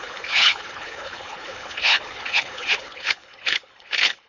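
Heated 1.25-inch black poly pipe scraping and squeaking as it is twisted and forced onto a barb fitting: about seven short rasps at uneven intervals, the later ones coming closer together.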